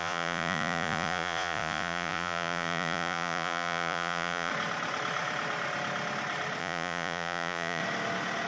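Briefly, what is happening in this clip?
Kubota MU5702 tractor's four-cylinder diesel engine running at a steady, even speed while the tractor is driven slowly.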